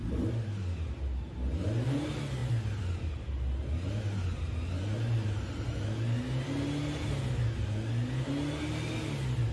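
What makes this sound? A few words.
car engine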